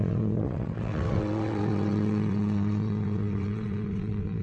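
Ford F-150 SVT Raptor's V8 engine held at high revs as the truck slides and spins on loose dirt, its pitch dipping briefly about a second in, then holding steady.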